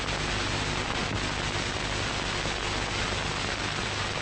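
Steady hiss and static of an old film soundtrack, with a few faint clicks and one sharper click about a second in.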